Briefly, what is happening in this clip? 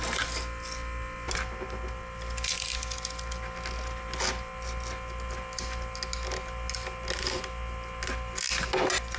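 Scattered clinks and taps of a steel ruler and utility knife being handled against a glass cutting board while a strip of protective film is lined up and cut, over a steady electrical hum.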